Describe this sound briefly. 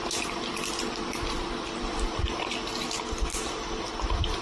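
Monkeys cracking open peanut shells and chewing: a scatter of faint, sharp cracks and clicks, with a few dull thumps.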